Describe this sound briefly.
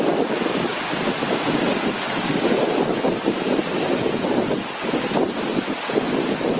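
Fast-flowing, shallow, rocky river rushing steadily around the waders' legs, with wind gusting on the microphone.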